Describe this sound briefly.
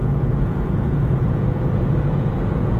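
A car pulling away from a standstill and driving along a road, heard from inside the car.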